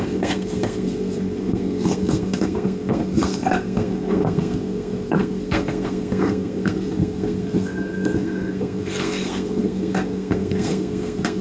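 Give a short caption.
Soft, irregular taps, pats and light knocks of hands handling rolled pie pastry and a pie pan on a floured countertop, over a steady low hum.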